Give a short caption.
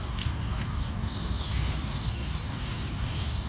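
Birds chirping faintly, a run of short high notes repeating again and again, over a low steady outdoor rumble.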